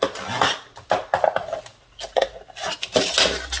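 A plastic bone folder rubbed along fresh creases in thick cardstock to burnish them, with short scrapes, paper rustles and light taps on a plastic scoring board, in scattered bursts.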